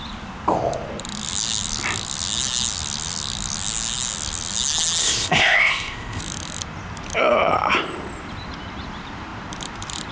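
Fly reel's click-and-pawl drag ratcheting in a fast run for about four seconds as a hooked trout pulls line off it, followed by two short louder sounds about five and a half and seven and a half seconds in.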